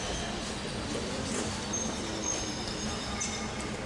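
Steady low rumble of city traffic and street ambience, with a single sharp click about one and a half seconds in.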